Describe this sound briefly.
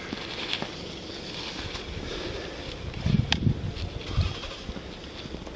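Rustling and handling noise on a body-worn camera as the officer moves about the patrol car, with indistinct voices in the background and a few sharp knocks.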